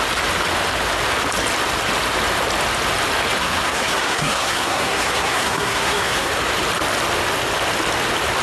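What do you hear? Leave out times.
Fast river current rushing steadily, with a few faint knocks and rustles now and then.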